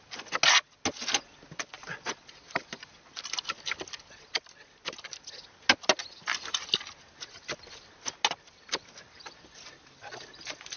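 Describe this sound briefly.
A metal spade chopping and scraping into turf and gritty soil, stripping the top layer of grass: irregular sharp scrapes and clinks of the blade with short pauses between strokes.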